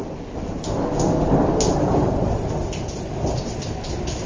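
Rolling thunder: a low rumble that builds about half a second in and fades away over the next few seconds, under soft steady rain with scattered drops ticking close by.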